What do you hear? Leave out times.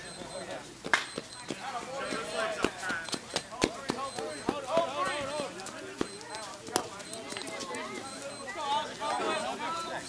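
Distant, indistinct voices of softball players talking and calling across the field.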